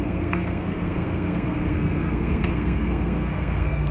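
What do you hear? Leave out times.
Steady low drone and hum of a cruise ship's machinery in a below-decks crew corridor.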